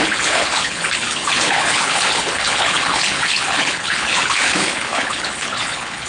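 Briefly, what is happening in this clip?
Salted napa cabbage halves being rinsed by hand in plastic tubs of water: irregular splashing and sloshing as the heads are swished and lifted out, with a few sharper knocks.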